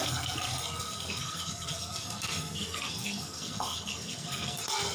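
Cumin seeds and bay leaves sizzling in hot oil in a kadai, a steady hiss of the tempering. A single sharp knock comes near the end.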